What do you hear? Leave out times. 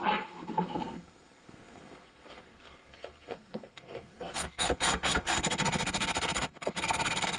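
Steel threaded rod with a keyway, turned through tight wooden bearing blocks so that the keyway rasps threads into the wood. It makes two runs of rapid, even scraping strokes.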